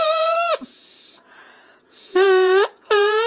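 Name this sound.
straw reed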